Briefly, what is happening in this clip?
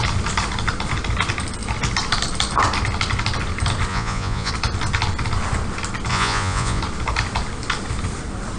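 Typing on laptop keyboards: irregular runs of clicking keystrokes over a steady low room hum.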